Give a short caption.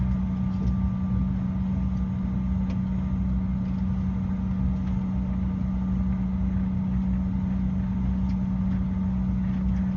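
Cabin noise of a Bombardier CRJ1000 rolling out on the runway after landing: the rear-mounted turbofan engines' steady drone over a deep rumble.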